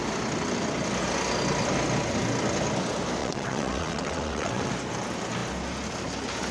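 Engine and drivetrain of an old 6x6 REO cargo truck running steadily, heard from inside the open cab.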